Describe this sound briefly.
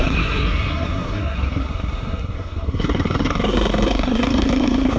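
ATV engine running under way on a dirt trail, its revs rising and falling with the throttle.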